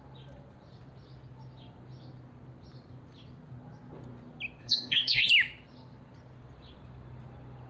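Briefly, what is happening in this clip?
Caged grayish saltator (picahueso, pepitero gris) singing loud short phrases.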